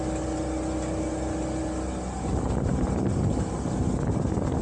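Motorboat under way: the MerCruiser MPI sterndrive engine runs with a steady hum over the rush of water. About two seconds in, the engine tone gives way to a loud rushing of wind and water.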